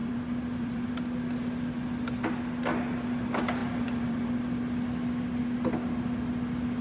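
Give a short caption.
OMP Prealpine NS-300 lathe humming steadily at one constant pitch, with a handful of short clicks and clunks as the headstock speed-change levers are worked.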